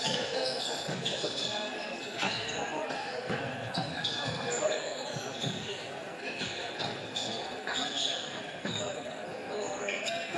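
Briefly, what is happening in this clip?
Basketball game sounds in an echoing gym: a ball bouncing on the hardwood floor, sneakers squeaking and players' and spectators' voices calling out.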